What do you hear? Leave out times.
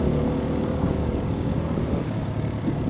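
Small dirt bike's engine running at low, fairly steady revs while riding a rough grass track, heard from the rider's seat, its pitch drifting a little up and down with the throttle.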